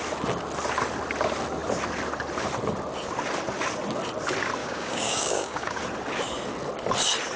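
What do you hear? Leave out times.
Steady rushing noise of a jet ski ride, water and engine mixed with wind buffeting the microphone.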